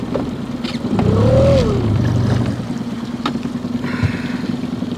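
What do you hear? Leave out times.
Boat outboard motor running steadily at low speed, a constant hum.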